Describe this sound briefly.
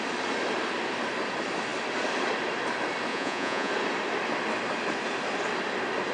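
Empty coal cars of a BNSF coal train rolling past.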